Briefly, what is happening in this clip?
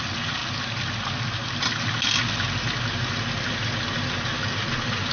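Stuffed eggplant halves frying in a pot of hot oil, a steady sizzle.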